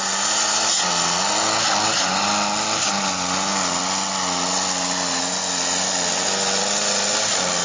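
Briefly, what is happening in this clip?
Diesel engine of a blue New Holland Super Farm class pulling tractor running flat out under full load as it drags the weight sled, its note holding high and steady with a few brief dips in revs.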